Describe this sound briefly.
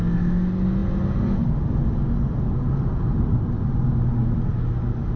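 Audi A3 1.4 TFSI's turbocharged four-cylinder petrol engine heard from inside the cabin while driving, over steady tyre and road noise.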